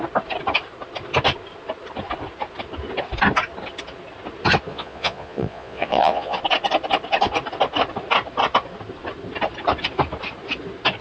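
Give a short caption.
Hands handling insulated wires and plastic parts around a DIN-rail contactor: irregular small clicks and knocks with short scratchy rustles of cable being moved.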